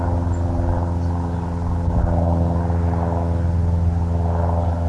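A steady low machine hum with a buzzy edge, with two short knocks about two seconds in.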